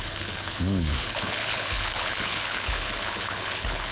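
Oil sizzling steadily in a wok as sliced onion, garlic and ginger stir-fry with freshly added fermented soybean paste. A wooden spatula stirs the pan, making a few light scrapes and taps. A short vocal sound comes about a second in.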